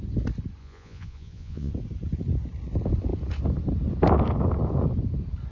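Wind buffeting the microphone with a steady low rumble, under a string of light knocks and rustles from the camera moving, and a louder noisy rush about four seconds in.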